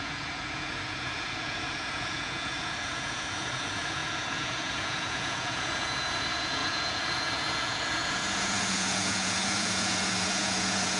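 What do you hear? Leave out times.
Honeywell TPE331-12 turboprop engine of a converted Antonov An-2 starting up.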